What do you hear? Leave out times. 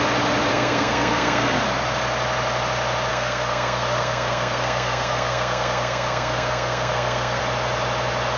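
Diesel engine of a Class 8 truck idling steadily while its alternator's charging output is tested.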